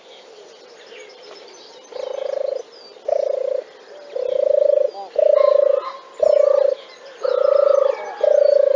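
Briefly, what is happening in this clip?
European turtle dove purring.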